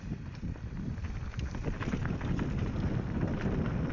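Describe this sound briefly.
Wind buffeting the camera microphone over tyre and trail rumble from a mountain bike riding fast down a dirt forest singletrack.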